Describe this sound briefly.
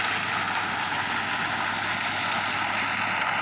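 Sugarcane harvester at work, chopping cane and blowing it into a truck running alongside: the loud, steady mechanical noise of the harvester and truck engines.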